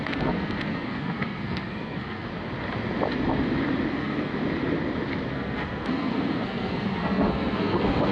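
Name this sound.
wind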